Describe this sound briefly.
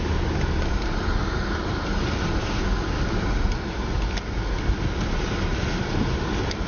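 Car driving along a snow-covered street, heard from inside the cabin: steady engine and tyre rumble.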